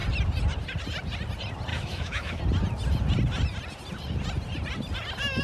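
A black skimmer colony calling: many short overlapping yaps and chirps, with one longer wavering call near the end, over a low rumble.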